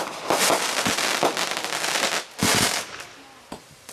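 Aerial fireworks bursting: several sharp bangs in the first second and a half, a longer hissing, crackling burst near three seconds, then a lull before another loud burst at the very end.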